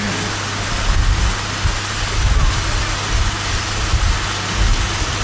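Steady low electrical hum and hiss from an open microphone channel, with irregular low rumbles underneath and no speech.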